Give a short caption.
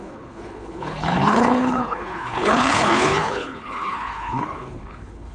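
Muscle-car V8 engines revving hard during burnouts and donuts, the revs sweeping up and down again and again, with tyres spinning and squealing on the pavement.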